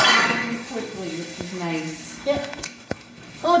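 Cattle mooing: a loud call just after the start, then a lower, wavering one around two seconds in. A few light clinks come from the chains on a plastic calf sled.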